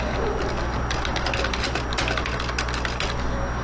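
Typing on a computer keyboard: a run of quick, irregular key clicks, most of them from about one to three seconds in.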